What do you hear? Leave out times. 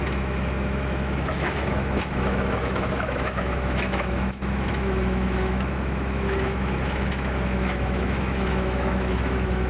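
Excavator diesel engine running steadily under load. A hydraulic whine comes and goes as the boom and bucket move, while the bucket scrapes through soil and crushes brush with occasional cracks.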